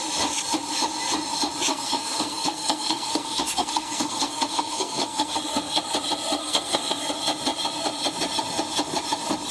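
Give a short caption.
Narrow-gauge steam locomotive under way, heard from its footplate.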